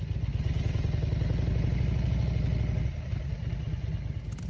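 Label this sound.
motorcycle engine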